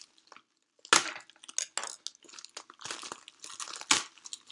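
Packaging crinkling and tearing as a mail package is opened by hand: irregular crackles, the loudest about a second in and again about four seconds in.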